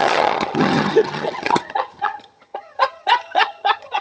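The last shots of a full-auto AK-47 burst ringing out and dying away over the first half-second, a single sharp click near two seconds in, then a man laughing in quick, evenly spaced pulses.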